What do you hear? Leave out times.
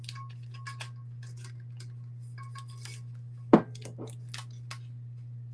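Hands working heat tape and sublimation paper around a metal tumbler: small crinkles, ticks and rustles, with a few sharp knocks.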